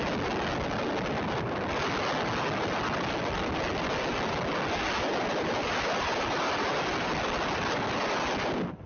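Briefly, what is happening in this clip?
Heavy wind buffeting the phone's microphone while riding along a highway at speed, a loud, even rushing roar.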